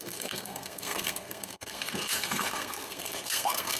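Cake sparklers fizzing with irregular sharp crackles.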